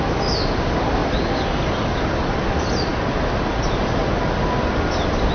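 Steady outdoor background noise with faint, short bird chirps every second or so.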